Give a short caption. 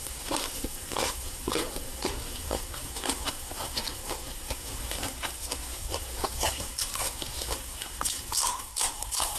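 Bites and chewing of crispy hawawshi, Egyptian flatbread stuffed with spiced minced meat and baked, the crust cracking in sharp crunches between softer chewing.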